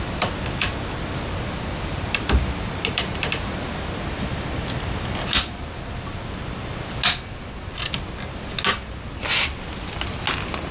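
Scattered sharp clicks and clacks from a Walther LGM-2 match air rifle being handled: its diopter rear sight's knobs turned and its metal parts handled, with three louder clacks in the middle and a short scrape just after them.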